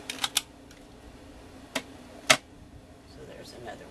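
We Are Memory Keepers corner rounder punch clicking as it is worked on small cardstock pieces: a quick run of light clicks at the start, then two sharp snaps about two seconds in, the second the loudest.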